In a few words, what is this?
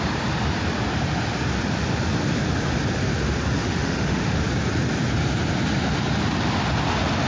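ocean waves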